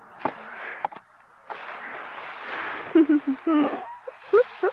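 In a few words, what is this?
leaves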